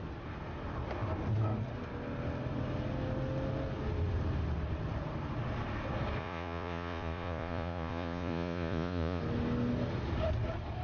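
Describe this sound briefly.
Porsche 997 Carrera S's 3.8-litre flat-six heard from inside the cabin at full speed on track. The revs climb and fall back several times as the car accelerates, shifts and brakes, over steady road and tyre noise.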